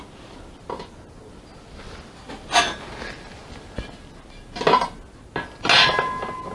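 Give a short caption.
Lengths of thin-wall steel box-section and round tube knocking and clanking on a concrete floor: several separate clanks.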